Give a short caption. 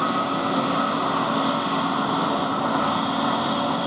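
Airbus A321neo airliner's Pratt & Whitney PW1100G geared turbofans running at taxi idle: a steady jet whine with several held tones over a broad rush.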